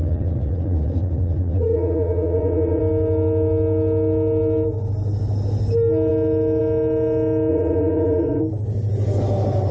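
Indian locomotive air horn sounding two long blasts of about three seconds each, a chord of several tones, over the locomotive's steady low drone. A rushing noise rises near the end.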